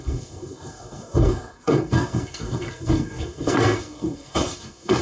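A cloth wiping and rubbing over a stainless steel sink drainer, with irregular knocks and bumps on the metal; the loudest knock comes about three and a half seconds in.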